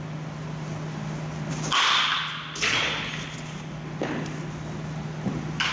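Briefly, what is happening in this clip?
Baseball bat hitting pitched balls during batting practice in a large indoor hall.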